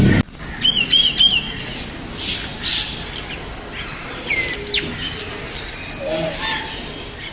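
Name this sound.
goose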